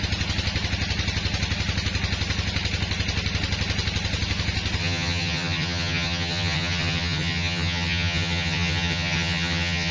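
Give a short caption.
Band sawmill running: its engine hums steadily with a rapid, even low pulse while the band blade cuts through a hardwood log.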